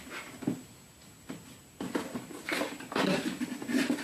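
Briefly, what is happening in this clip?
A cat pawing and scratching at a cardboard box.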